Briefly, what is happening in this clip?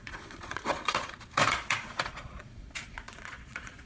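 Clear plastic toy case and packaging being handled: scattered crinkling, rustling and light plastic clicks.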